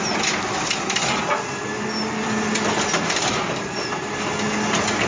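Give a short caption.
Peterbilt automated side-loader garbage truck working its hydraulic arm: the engine revs up and down several times as the arm lifts, dumps and sets down carts. Air-brake hisses and metal clanks of the arm and carts come in between.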